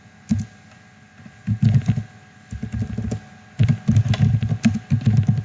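Computer keyboard typing in short bursts of keystrokes with brief pauses between, the longest run coming in the second half.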